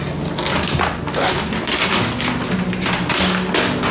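Paper rustling and crinkling as a folded letter is drawn out of its envelope and unfolded, in irregular crackles, the loudest about three seconds in.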